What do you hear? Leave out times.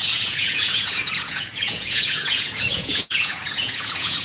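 A flock of budgerigars chattering: many birds chirping and warbling at once in a dense, continuous twitter.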